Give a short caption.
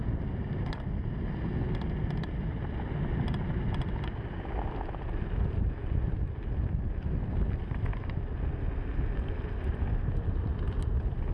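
Wind rushing over a handlebar-mounted GoPro on a Trek 4500 mountain bike riding fast downhill on a gravel road, with tyres on gravel and frequent sharp clicks and rattles from the bike over the rough surface.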